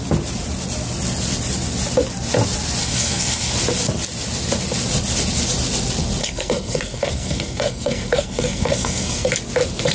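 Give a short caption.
Thin plastic bag worn as a glove crinkling and rustling as the hand moves.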